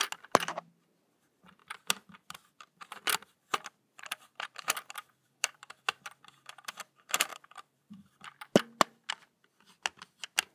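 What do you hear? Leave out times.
Hands handling a plastic toy train and its packaging: irregular light clicks and taps.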